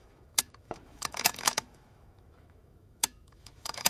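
ARC Mausingfield bolt-action rifle being handled after a light-strike misfire: a run of sharp metallic clicks and clinks, a pause of about a second midway, then more clicks near the end.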